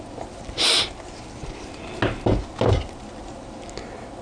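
An opened aluminium MacBook Pro being handled on the work mat: a short scraping rustle about a second in, then three quick knocks about a third of a second apart as the laptop is shifted and set down.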